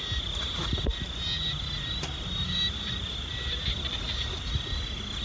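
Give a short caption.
Night chorus of crickets and other insects: a steady high-pitched trill with a faint, evenly pulsing chirp above it and short repeated chirps lower down.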